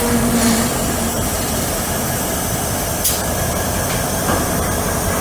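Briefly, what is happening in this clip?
CSX diesel road-switcher locomotive rolling slowly past with its engine running, a steady low rumble.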